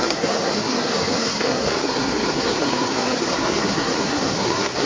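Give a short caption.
Engine of a 1997 Chevrolet Silverado 1500 pickup running steadily, heard close up under the hood.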